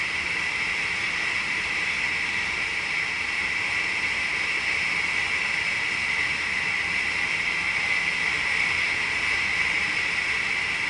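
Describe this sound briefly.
Steady noise inside the driver's cab of a VIRM double-deck electric train: an even rushing hiss with a bright high band, unchanging throughout.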